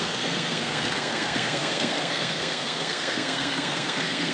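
Hornby Dublo 2-6-4 tank locomotive running with a rake of tinplate suburban coaches on three-rail track: a steady running rumble with soft low knocks every half second or so.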